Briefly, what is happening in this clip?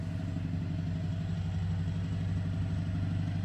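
Vehicle engine running with road noise, heard from inside a car's cabin. The engine note swells and eases several times.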